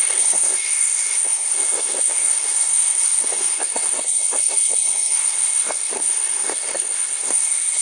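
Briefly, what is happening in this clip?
Handheld hot-air blower running steadily: a constant rush of air with a high, steady motor whine, warming the glued edge of a laptop base to soften the adhesive. Light scattered clicks and taps sound over it.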